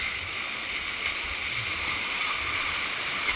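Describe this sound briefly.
River water rushing through whitewater riffles, a steady hiss-and-rush heard from a kayaker's helmet camera.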